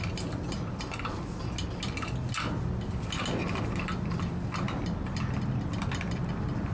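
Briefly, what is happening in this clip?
Blue-and-gold macaw working its beak at a hanging plastic foraging toy, rattling it on its chain: irregular clicks, knocks and clinks.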